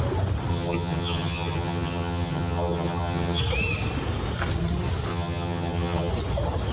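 Forest ambience: a steady high-pitched whine throughout, a couple of short bird chirps about one and three and a half seconds in, and a low rumble underneath.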